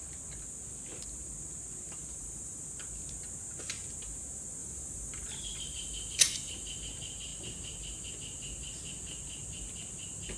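Steady high-pitched drone of insects, broken by a few sharp cracks of distant Glock 48 pistol shots; the loudest crack comes about two-thirds of the way through. A second, lower pulsing insect trill joins about halfway and runs almost to the end.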